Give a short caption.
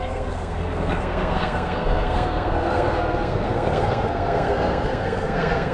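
Airplane passing overhead.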